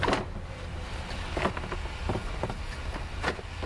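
Plastic radiator fan shroud knocking and scraping against surrounding parts as it is worked down into the engine bay, several short clunks and rubs over a steady low hum.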